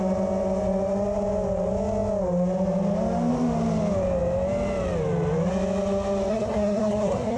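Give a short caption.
FPV quadcopter's brushless motors whining steadily as it flies, the pitch rising and dipping with the throttle.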